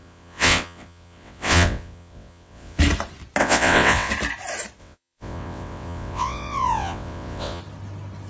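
Three thumps and then a rapid scrabbling rattle as a cat pounces at a cardboard box. Then a kitten gives one short meow that falls in pitch.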